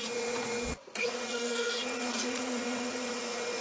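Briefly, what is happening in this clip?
Ridgid table saw running, its blade cutting small pieces of plywood.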